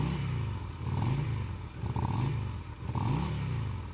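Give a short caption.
Yamaha V-Star 250's air-cooled 248 cc V-twin idling with an even, fast pulse.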